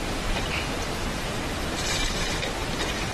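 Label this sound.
water splash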